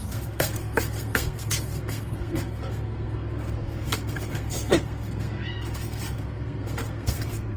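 A domestic cat giving short meows, with one high, rising meow about five and a half seconds in, over a steady low hum and the clicks of footsteps in slippers on a hard floor.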